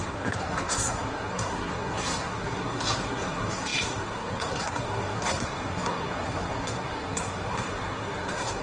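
Footsteps crunching over broken glass and debris: irregular sharp clinks and crunches over a steady hiss.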